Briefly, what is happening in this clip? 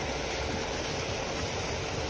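Water from a running tubewell gushing out of its outlet pipe at high pressure: a loud, steady rush, with a faint steady hum underneath.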